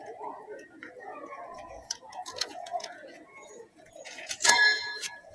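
Pruning shears working at a dragon fruit's stem: a few faint clicks, then a sharp metallic snip with a brief ring near the end.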